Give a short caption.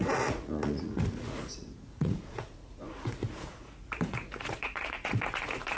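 Audience applauding.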